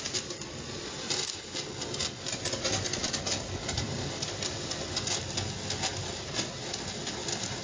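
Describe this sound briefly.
Metal Beyblade top spinning on a large plastic dish, a steady whirring scrape broken by frequent rattling clicks as it skids and knocks across the surface.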